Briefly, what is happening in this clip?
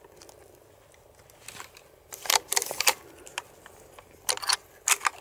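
Dry undergrowth crackling and rustling in irregular bursts as twigs, stems and dead leaves are pushed through and brushed against.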